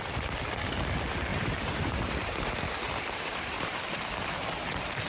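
Steady rain falling, with scattered sharp ticks of drops striking close by and a low rumble underneath.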